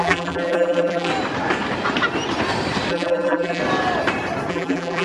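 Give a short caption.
Football crowd yelling and cheering.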